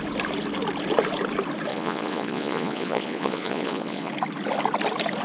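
Steady rush of river current around the wading angler, with a few faint crackles.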